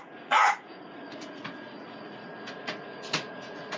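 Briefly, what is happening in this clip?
Ten-week-old puppy barking from its wire crate: short, sharp barks in three bouts of six to eight.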